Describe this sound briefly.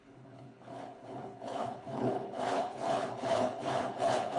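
BT&C Hardware Store Saw, a small handsaw with deep gullets, ripping a board clamped upright in a vise with steady back-and-forth strokes.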